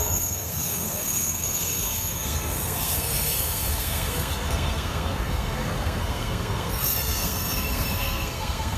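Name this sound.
freight train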